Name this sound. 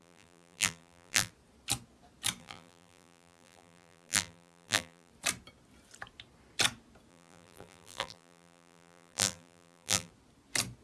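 slime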